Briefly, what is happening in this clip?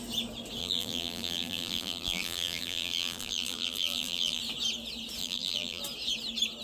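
A crowd of newly hatched chicks peeping continuously, a dense chorus of short high peeps, over a steady low hum.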